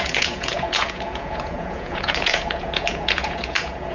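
Plastic snack wrapper around a chocolate-coated marble cake crinkling and crackling as it is peeled open by hand, in irregular sharp crackles.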